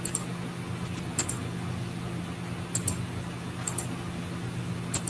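Sharp double clicks from someone working a computer, six of them spaced roughly a second apart, over a steady low hum.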